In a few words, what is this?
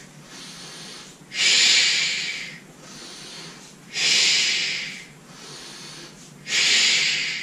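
breathing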